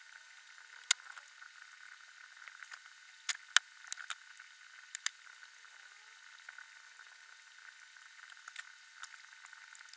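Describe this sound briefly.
Irregular sharp clicks and small snaps from a utility knife cutting small plastic model-kit parts off the sprue and the parts being handled and set down, over a steady hiss.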